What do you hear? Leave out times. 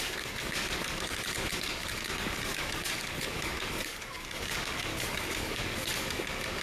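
Airsoft guns firing in rapid, irregular clicks and pops.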